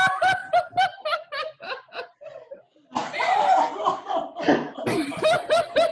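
Several women laughing on purpose during a laughter yoga exercise. It opens with a quick run of short 'ha ha' pulses, dips briefly about three seconds in, then several voices laugh over one another.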